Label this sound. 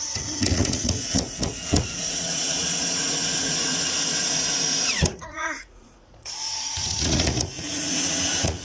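cordless screwdriver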